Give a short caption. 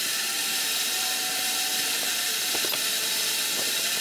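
Steady hiss throughout, with a few light clicks and taps as a micrometer is handled against a crankshaft's main journals.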